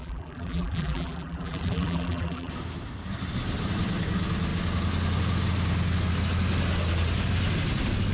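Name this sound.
car engine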